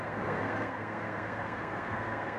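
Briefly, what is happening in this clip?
Steady road noise of a car driving at speed on a dual carriageway, heard from inside: tyre roar and engine hum, with other cars passing alongside.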